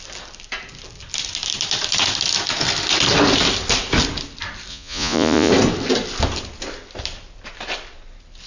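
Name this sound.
windshield glass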